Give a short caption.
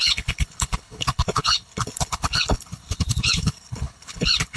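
Knife scoring a scaled traíra crosswise on a wooden cutting board: a long, irregular run of short crunching cuts through the skin and fine bones, the blade clicking against the board.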